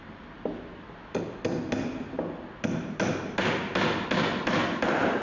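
Hammer blows driving nails into the timber brace of a wooden shuttering (formwork) panel: a few spaced strikes, then a quicker, louder run of about three blows a second from about halfway, each with a short ring.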